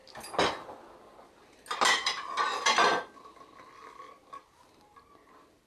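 Ceramic plates and a stainless steel pot clinking and knocking against a dishwasher's wire rack as they are handled: a few sharp clatters, the loudest about two and three seconds in, followed by a brief ring.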